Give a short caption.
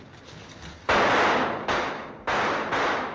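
Gunfire: about twenty shots fired in quick, irregular succession, each a sharp report with a trailing echo.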